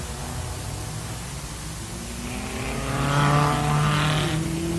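1950s Grand Prix racing car engine at high revs: faint at first, then rising in pitch and growing louder as it nears, before holding a steady note near the end.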